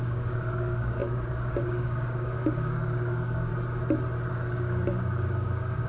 bathroom ambient
The sound of a bathroom: a fan and dripping water.
fan, bathroom, sink, drip, leaking, water, faucet, tap, leaky